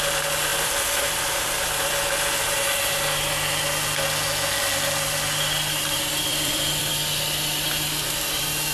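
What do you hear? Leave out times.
Jakobsen SJ30 surface grinder running under power: a steady electric motor hum with an even hiss, unchanging throughout, with a few faint ticks.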